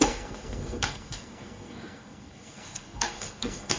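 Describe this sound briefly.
A dog tugging at a string tied to a wooden banister post, growling low, with a series of sharp knocks and scuffles as it pulls.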